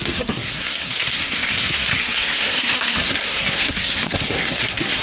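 Wind buffeting the camcorder microphone: a steady crackly hiss with irregular low rumbling.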